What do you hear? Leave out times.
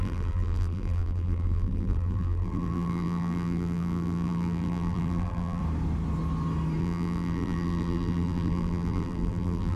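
Bobcat T770 skid steer's diesel engine running at about 2,400 rpm, heard from inside the cab.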